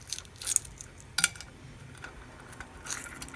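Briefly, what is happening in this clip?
Cracked eggshell being picked and peeled off a hard-boiled egg by fingers: faint scattered crackles and small clicks of shell pieces coming away.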